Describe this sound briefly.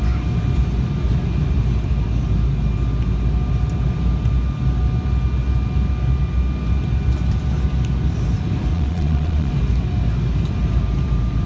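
Airliner cabin noise in flight: the steady low roar of the jet engines and airflow.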